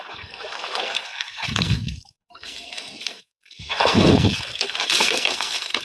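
Shallow creek water splashing and sloshing as someone wades through it, with louder splashes about one and a half seconds in and again around three and a half to four and a half seconds in, and a few sharp knocks near the end.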